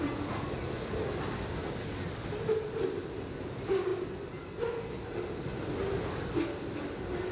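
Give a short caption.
Loaded railroad flatcars of a long freight train rolling past close by: a steady, loud rumble of steel wheels on rail with repeated clacks over the rail joints.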